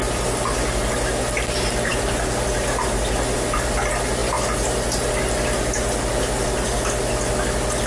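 Aquarium background sound: a steady low hum with faint drips of water and small scattered ticks.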